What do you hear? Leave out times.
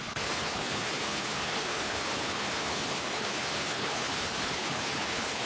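Mountain waterfall and white-water stream: a loud, steady rush of falling and tumbling water.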